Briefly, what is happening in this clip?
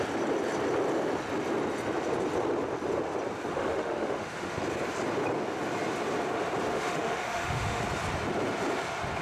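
Heavy tracked earthmoving machinery working: diesel engines running under load with a steady metallic clatter and squeal of steel crawler tracks.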